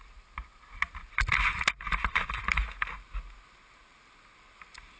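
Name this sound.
chainsaw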